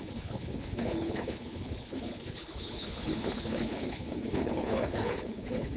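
Northern Ireland Railways diesel multiple unit rolling slowly past: a steady diesel rumble and hum, with a few clicks from the wheels over the rail joints.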